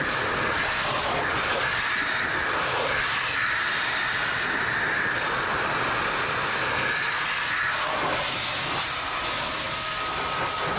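Adam's Mini Air Cannon, a 1200-watt handheld heated forced-air car dryer, running steadily with a high whine as it blasts water off a wet wheel and tyre. About seven and a half seconds in, the whine changes to a lower tone.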